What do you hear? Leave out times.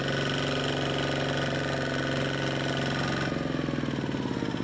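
Kubota ZT140 walking tractor's single-cylinder diesel engine running steadily under load as it pulls a trailer through mud.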